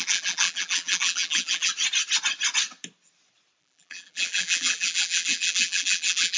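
Coarse sanding stick rubbed in quick back-and-forth strokes along the edge of a model ship's false keel, bevelling it: a rapid scratchy rasping. The strokes stop a little after two and a half seconds in for about a second, then start again.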